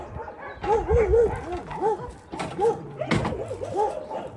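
A dog whimpering: short, high, rise-and-fall whines repeated in little runs of two or three. There is one sharp knock about three seconds in.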